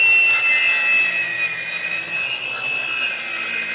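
Corded circular saw making a long cut through a wide sheet panel, its motor whining steadily under load.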